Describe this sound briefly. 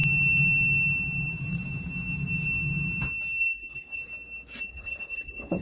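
Handheld carbon monoxide meter alarming: a high-pitched beep, first in short pulses.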